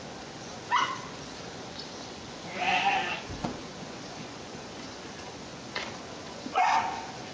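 Samoyed barking: a sharp bark about half a second in and a louder one near the end, with a longer, softer call and a short yelp in between.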